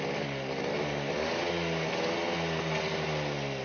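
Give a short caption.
Small motorcycle engine kickstarted.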